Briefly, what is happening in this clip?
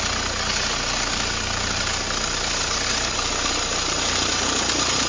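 Steady din of cutlery-factory machinery running, a continuous mechanical rumble and hiss.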